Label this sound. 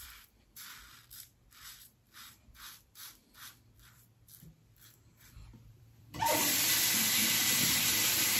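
safety razor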